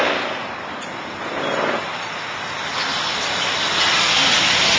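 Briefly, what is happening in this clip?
A 1964 Chevy pickup's engine running as the truck drives up the road towards the listener and pulls up close. It grows louder as the truck nears, with a couple of brief swells early on.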